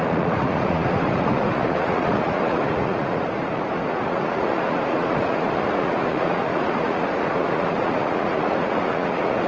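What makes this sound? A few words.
water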